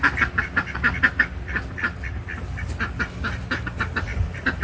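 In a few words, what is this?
duck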